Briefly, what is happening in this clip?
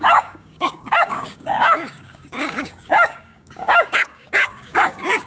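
Small terriers playing rough over a ball.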